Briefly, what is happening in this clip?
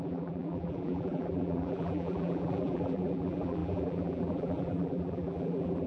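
Loud, steady rush of wind on the microphone from the airflow of a paraglider climbing under tow.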